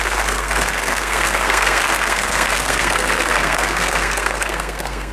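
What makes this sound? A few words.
audience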